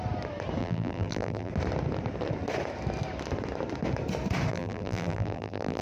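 Aerial fireworks bursting: many irregular, overlapping bangs and crackles, some near and sharp, others more distant.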